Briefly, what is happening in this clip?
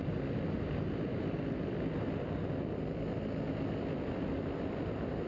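Small aircraft engine and propeller of a powered parachute-wing craft running steadily in flight, heard loud from on board as a continuous drone with a steady hum.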